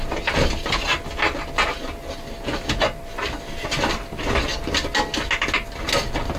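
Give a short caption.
PC power cables being pulled and routed inside a computer case: a scatter of small irregular clicks, rustles and scrapes.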